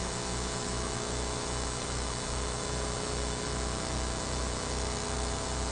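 Low electrical hum that pulses about twice a second, with thin steady tones and faint hiss from the audio line, at low level.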